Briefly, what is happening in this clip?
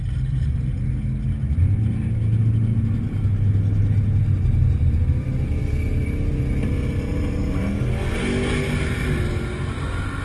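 Car engines idling with a steady low rumble.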